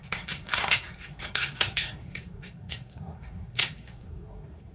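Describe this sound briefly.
Kitchen shears snipping and crunching through the hard shell of a boiled Alaskan king crab leg.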